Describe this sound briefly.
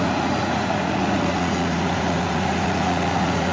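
Komatsu PC200 hydraulic excavator's diesel engine running steadily under working load, its pitch dipping and rising a little as the arm and bucket move through mud.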